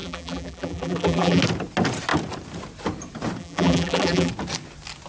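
Clicks and dull thumps of hands working the plastic bonnet of a Citroën Méhari, with the loudest knocks nearly four seconds in.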